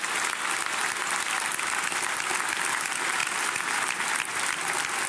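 A large audience applauding continuously, a dense mass of clapping hands.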